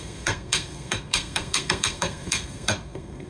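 A quick, irregular run of about a dozen sharp clicks, which stop a little after two and a half seconds in, staged as a mystery noise in the dark.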